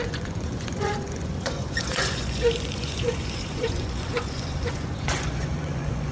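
Bicycle ridden past in a wheelie: a sharp click about two seconds in, then a regular tick about twice a second as the wheel turns, the rub the rider blames on a brake pad catching the rim (or a warped wheel), which he's pretty sure is the brake pad.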